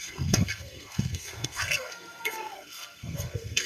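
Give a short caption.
Steel spoon stirring and scraping a thick masala paste in a metal kadhai while the paste sizzles as it fries.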